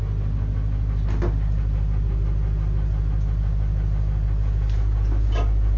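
Steady low drone of the boat's engine running, with a couple of light knocks, one about one and a half seconds in and one near the end.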